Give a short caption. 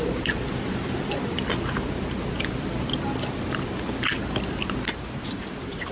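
Close-up chewing of yogurt topped with nuts and dried fruit: soft mouth sounds with scattered sharp crunches.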